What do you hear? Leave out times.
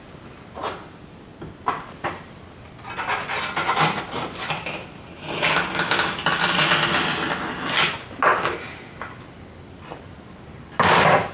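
Wooden boards and a block of clay handled on a canvas-covered worktable.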